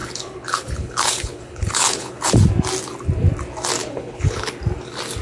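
Crispy deep-fried pork knuckle skin (crispy pata crackling) being bitten and chewed: irregular sharp crunches, the loudest about two seconds in.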